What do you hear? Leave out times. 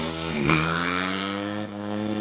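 Kawasaki KX250F motocross bike's single-cylinder four-stroke engine accelerating hard.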